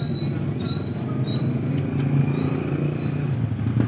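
Steady low rumble of an engine running nearby, like street traffic. Over it come a few short, high, rising chirps in the first two seconds, and a single click near the end.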